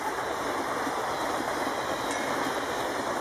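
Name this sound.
diesel locomotive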